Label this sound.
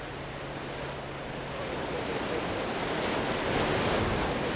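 ocean waves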